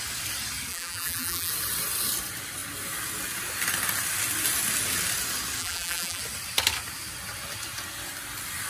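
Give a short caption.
Tyco HO-scale train and slot cars running on plastic track.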